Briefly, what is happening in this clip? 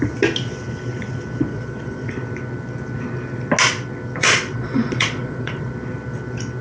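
Short, sharp gulps as a can of Sprite is chugged, heard as a few separate clicks.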